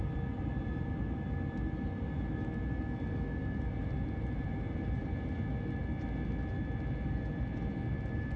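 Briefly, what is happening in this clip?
Airbus A320's jet engines at takeoff thrust, heard from inside the cabin: a loud, steady rumble with a high engine whine on top as the airliner rolls down the runway toward lift-off.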